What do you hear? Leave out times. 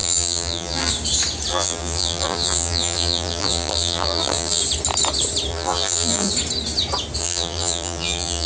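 Small birds chirping over and over, with a few low clucks from chickens, over soft snaps and rustles of moringa leaves being stripped by hand from their stems.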